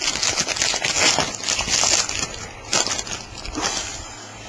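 An empty foil trading-card pack wrapper being crumpled by hand: a dense, crackly crinkling for about three seconds, a few last crackles, then it stops.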